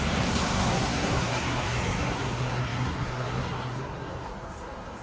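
A motor vehicle's engine running close by, then fading away over a few seconds as it passes.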